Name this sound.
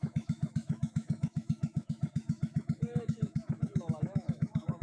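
boat engine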